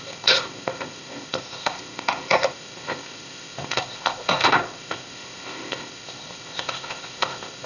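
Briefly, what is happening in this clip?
Rubber bands being stretched onto the plastic pins of a Rainbow Loom by hand.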